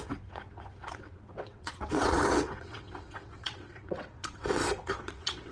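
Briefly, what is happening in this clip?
Close-miked mouth sounds of someone eating saucy noodles and crayfish: a steady run of wet chewing and smacking clicks, with a few longer, louder noodle slurps.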